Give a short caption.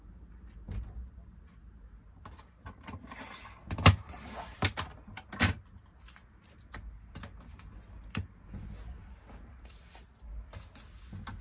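Hands handling packaging and small items on a desk.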